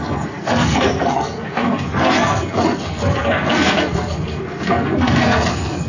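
Excavator rock ripper tearing through rock: harsh grinding and scraping as the ripper tooth breaks and drags rock, coming in uneven surges about once a second.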